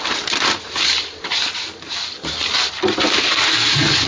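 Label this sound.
plastic film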